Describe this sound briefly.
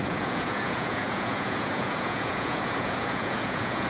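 Steady rush of a small creek flowing along a concrete channel and spilling over a low concrete weir.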